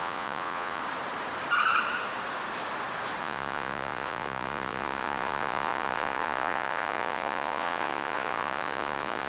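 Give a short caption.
Steady road traffic on a wide city avenue: an even rush of car engines and tyres.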